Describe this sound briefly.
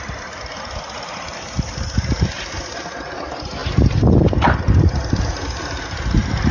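Live steam model locomotive running on the track, with uneven low rumbling and knocking.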